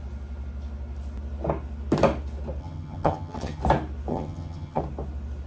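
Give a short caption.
Stainless-steel canister of a vertical sausage stuffer being set into the stuffer's frame.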